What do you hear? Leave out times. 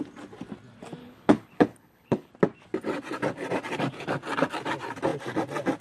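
Vinyl siding being cut by hand: a few sharp clicks.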